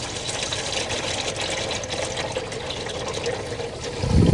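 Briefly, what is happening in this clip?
Warm engine oil pouring in a steady stream from the drain of a Detroit Diesel 6-71 engine's oil pan into a catch pan.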